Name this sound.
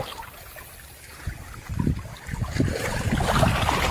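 wind and water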